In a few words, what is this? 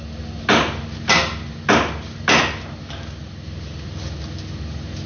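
hammer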